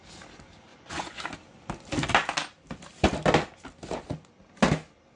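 Small cardboard surprise box being opened and its contents handled, a metal coin token among them: four bursts of rustling, scraping and knocking, each lasting up to half a second.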